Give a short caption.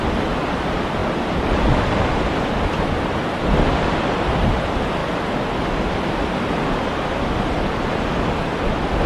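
A fast mountain river rushing over boulders: a steady roar of white water, with now and then a low buffeting of wind on the microphone.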